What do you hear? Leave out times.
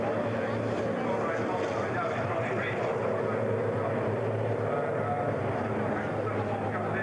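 Racing trucks' diesel engines running steadily out on the circuit, heard from the spectator bank, with voices mixed in.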